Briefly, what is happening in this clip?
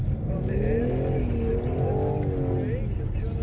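BMW M4 Competition's twin-turbo straight-six heard from inside the cabin, its revs rising and falling over and over as the throttle is worked through slides on a snow track, over a steady low rumble.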